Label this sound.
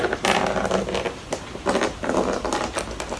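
pouring water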